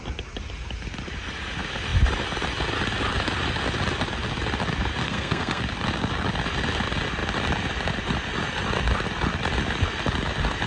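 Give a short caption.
Ground fountain firework hissing steadily as it sprays sparks.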